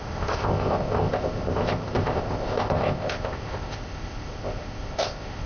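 Screwdriver backing a small screw out of the metal rear panel of a Sky+ HD set-top box: faint, irregular ticks and clicks, with a sharper click about five seconds in.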